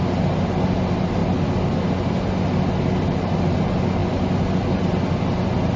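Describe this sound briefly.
Air conditioner running steadily: an even rush of fan air over a constant low hum.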